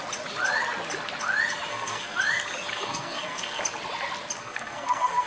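Water trickling and splashing down a tiered fountain, with birds calling over it: three short rising calls in the first half and a fast, evenly pulsed trill starting near the end.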